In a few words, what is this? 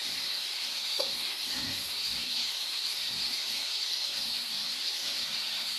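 frying food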